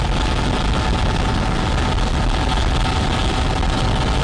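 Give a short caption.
A motorboat engine drones steadily while water rushes past a tube being towed at speed, with the engine's pitch creeping slowly upward.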